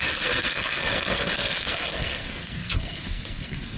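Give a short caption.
Light metallic clinking and ringing taps over a steady hiss, with scattered clicks.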